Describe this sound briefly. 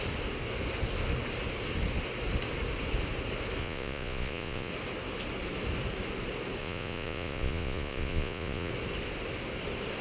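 Steady hiss of rain with wind buffeting the microphone in uneven low rumbles.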